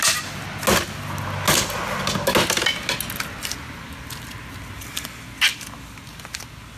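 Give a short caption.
Axe blows striking the wooden cabinet of a vintage Hammond electric organ.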